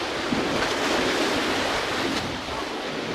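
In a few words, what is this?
waves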